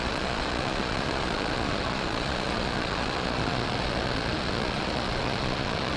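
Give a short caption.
Fukuroda Falls, a wide multi-tiered waterfall, pouring over rock: a loud, steady rush of falling water.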